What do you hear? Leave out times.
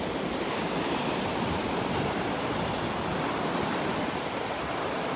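Gulf of Mexico surf breaking and washing up a sandy beach in a steady rush that swells and eases with the waves.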